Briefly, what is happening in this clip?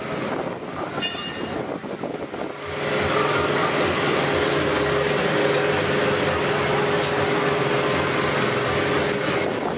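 An engine running steadily with a pitched hum.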